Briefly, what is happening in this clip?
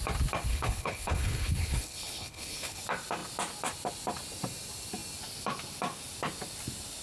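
Irregular sharp knocks and taps of hand tools on wood, some in quick runs of several strikes, over a steady high drone of insects.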